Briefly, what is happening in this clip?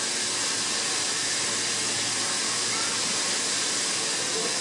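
A click.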